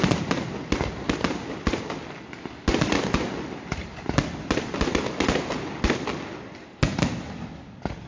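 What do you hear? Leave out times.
Aerial fireworks display.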